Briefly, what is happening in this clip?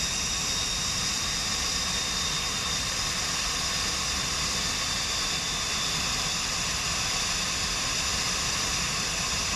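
Steady loud rush of the C-17 Globemaster III's four turbofan jet engines and the airstream past its open paratroop door.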